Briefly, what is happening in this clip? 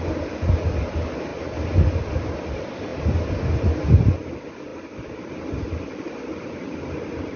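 Graphite pencil shading on a sketchbook page: irregular rubbing strokes heard as a low, scratchy rumble over steady background noise.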